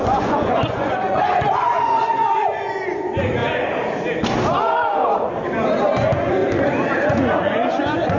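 A crowd of young men shouting and calling out in a gym, with one long drawn-out shout about two seconds in. About four and a half seconds in there is a single loud bang, a basketball hitting the basket on a half-court shot, followed by more shouting.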